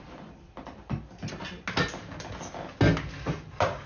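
Kitchen clatter: a string of sharp knocks and clinks of pots and a utensil against a bowl, the loudest about three seconds in.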